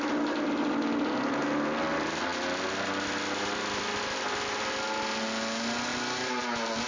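Kawasaki KDX200's single-cylinder two-stroke engine running just after a kick start: it holds a steady speed at first, then is revved up and down from about one and a half seconds in. The engine is running rich.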